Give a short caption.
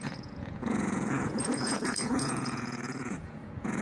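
Maltese puppy growling in several long bouts with short pauses between them, playful tug-of-war growls while she grips and tugs a rope toy.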